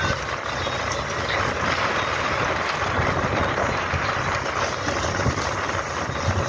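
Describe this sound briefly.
A tour boat's engine runs with a steady hum.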